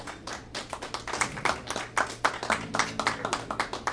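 Small audience applauding: a few people's separate hand claps, irregular and distinct rather than a full roar, starting just as the guitar's last notes die away.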